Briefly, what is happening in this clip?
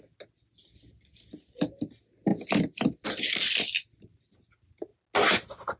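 Unboxing a cardboard gift box: paper and cardboard rustling and scraping in several short bursts as a ribbon is slid off and the lid lifted.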